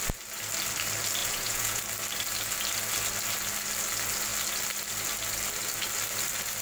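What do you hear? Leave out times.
Chilli-masala-coated fish steaks sizzling steadily as they shallow-fry in a little oil in a non-stick pan.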